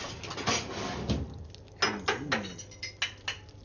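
Clinks and knocks of a stainless steel teapot and a tea glass being handled at a gas stove while tea is served: a few separate knocks in the first couple of seconds, then a quick run of clinks.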